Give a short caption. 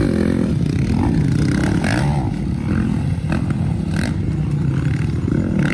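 Several motocross dirt bikes racing past, engines revving up and down repeatedly as the riders open and close the throttle, loudest as bikes pass close by.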